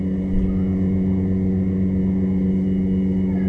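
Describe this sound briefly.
Steady electrical hum with a buzzy edge, holding one pitch throughout.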